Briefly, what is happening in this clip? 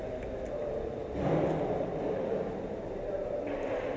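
Steady rumble of an underground car park.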